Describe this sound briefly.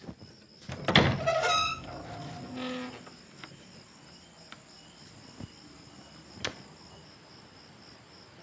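Crickets chirping steadily in a night insect chorus.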